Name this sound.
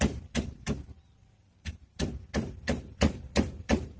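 mortar and pestle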